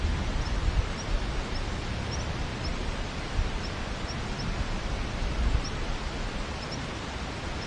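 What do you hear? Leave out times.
Outdoor ambience through a trail camera's microphone.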